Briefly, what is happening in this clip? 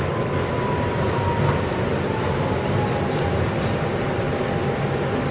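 New York City subway train rolling along, heard from inside the car: a steady rumble of wheels on rail.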